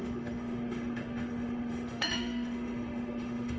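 Crushed barbecue potato chips crackling and crunching as hands press and turn a pork chop in them in a glass bowl, with one sharp clink about one and a half seconds in. A steady low hum runs underneath.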